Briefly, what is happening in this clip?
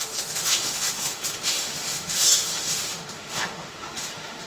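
Sheets of drawing paper being handled and smoothed on a drawing board: scattered paper rustles and light taps over a faint hiss.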